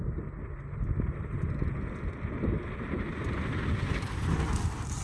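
Pickup truck approaching over gravel and sand, its engine and tyre noise growing steadily louder until it passes right over at the end.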